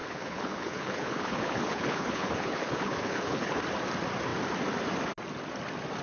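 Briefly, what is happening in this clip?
Water of a small rocky stream rushing steadily.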